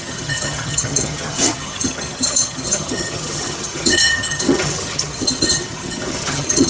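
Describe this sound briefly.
A metal spoon scraping and clinking against a ceramic bowl of crushed nuts and date paste, in small scattered clicks with a few short ringing clinks.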